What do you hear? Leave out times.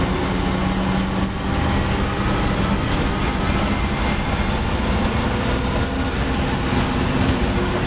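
1989 Gillig Phantom transit bus under way, its Detroit Diesel Series 50 diesel engine running with a steady drone.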